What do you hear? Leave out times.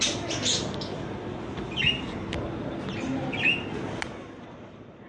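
Pet budgerigars giving short chirps a few times, with several sharp clicks in between.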